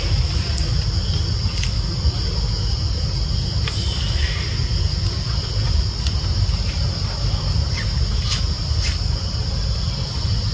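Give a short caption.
Steady high-pitched insect drone over a constant low rumble.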